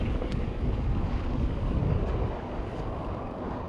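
Wind noise on the microphone of a moving bicycle, a steady low rushing noise with a few faint ticks.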